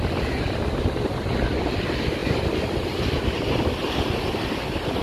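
Wind buffeting the microphone in a steady, uneven rumble, over the continuous rush of surf breaking on a sandy beach.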